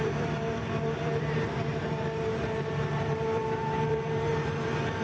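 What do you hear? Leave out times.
The Grand Éléphant mechanical elephant's diesel engine and hydraulic drive running as it walks: a loud, steady machine drone with a constant hum.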